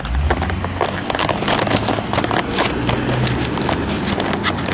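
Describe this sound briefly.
Handling noise from a handheld camera being carried and swung about: many irregular clicks, knocks and rustles over a low steady hum.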